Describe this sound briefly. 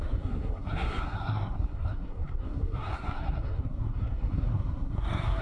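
Motorcycle engine running steadily while under way.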